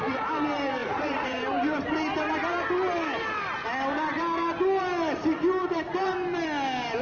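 Only speech: a man's raised voice commentating without a break through the sprint finish.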